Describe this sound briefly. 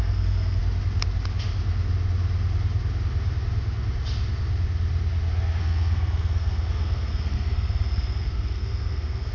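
Steady low mechanical hum, like a small motor running.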